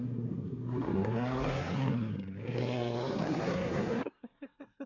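Supercharged V8 of a Ram 1500 TRX pickup running hard as the truck pulls away, its pitch rising twice as it revs. The engine sound cuts off abruptly about four seconds in.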